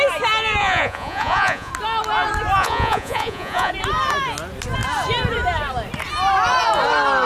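Several high-pitched voices calling and shouting indistinctly over one another across a soccer field, growing loudest near the end.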